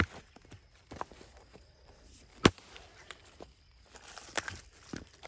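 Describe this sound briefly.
Axe blows splitting firewood rounds on the ground.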